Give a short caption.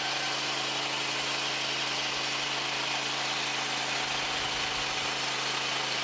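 Woodland Mills HM126 portable bandsaw mill, its gas engine running steadily under load as the saw head is pushed through a log, cutting a 2-inch-thick slab.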